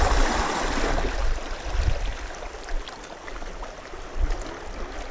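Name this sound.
waves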